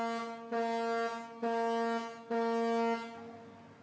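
Ship's horn of the Irish naval patrol vessel LÉ Aoife sounding a series of loud short blasts, less than a second each and about one a second, ending about three seconds in. These are the last of five short blasts, the signal for danger given as the ship runs toward a pontoon.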